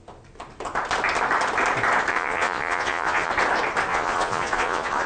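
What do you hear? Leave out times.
Audience applauding: a few scattered claps.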